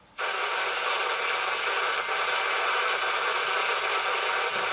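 Midland Alan 48 Plus Multi CB radio's speaker hissing with steady static, cutting in suddenly about half a second in as the receiver opens on a CEPT channel. It is the strong residual background noise on these channels, about S5 to S7, which makes them unusable.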